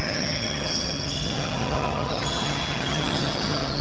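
Basketball game sounds: basketball shoes squeaking on the court, many short high squeaks overlapping, over steady crowd noise.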